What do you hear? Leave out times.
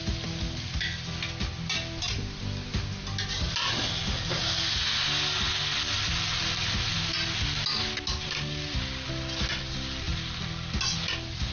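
Cooked rice and vegetables stir-frying in a metal wok.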